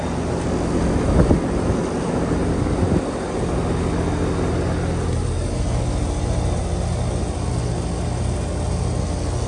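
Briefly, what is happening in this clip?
Outdoor heat pump unit running in heating mode.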